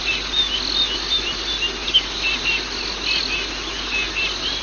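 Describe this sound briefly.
Night chorus of insects: a steady high trill.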